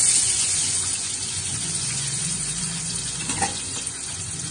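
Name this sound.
frying onions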